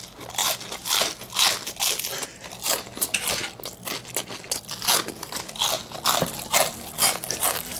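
Close-miked crunching and chewing of crisp deep-fried battered food (Korean twigim), with many sharp bites. About eight seconds in there is a loud slurp lasting about a second as thin, noodle-like tteokbokki rice cakes are sucked in.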